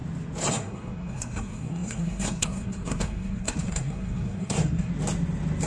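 Irregular light metallic clicks and knocks from a Hyundai Eon's pistons being rocked by hand in their bores, each piston knocking against the cylinder wall: a check for piston play, the slack of a piston in a worn bore. A steady low hum runs underneath.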